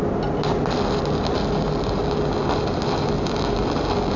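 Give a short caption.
Stick (shielded metal arc) welding at 60 amps with a 2.6 mm electrode on 3 mm steel plate: the arc crackles steadily through a long continuous bead.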